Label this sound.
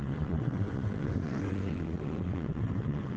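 wind noise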